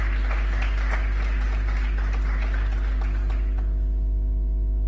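Theatre audience applauding, a dense patter of many hands that dies away about three and a half seconds in. A steady low electrical hum runs underneath, with a single click near the end.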